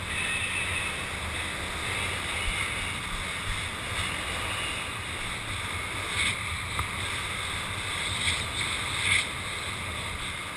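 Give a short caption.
Wind rushing over a helmet-mounted camera and water hissing and slapping beneath a rider towed behind a ski boat, with gusts thumping on the microphone.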